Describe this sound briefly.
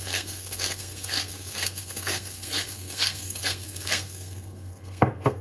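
Stainless steel mixing bowl and utensils handled while mixing a pork marinade.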